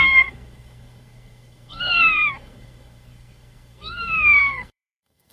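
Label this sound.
cat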